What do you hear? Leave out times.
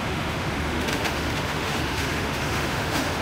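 Steady outdoor background noise with faint bird calls and scattered small clicks.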